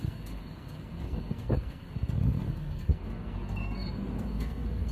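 Hino PDG-KR234J2 city bus running, heard from inside the cabin: a steady low engine rumble, with a couple of sharp knocks and some rattling from the body about one and a half to two and a half seconds in.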